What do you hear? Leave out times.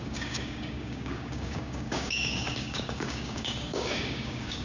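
Doubles tennis rally on an indoor court: repeated sharp hits of rackets striking the tennis ball, with brief high-pitched squeaks of sneakers on the court surface between shots.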